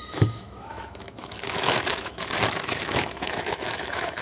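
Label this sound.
plastic bag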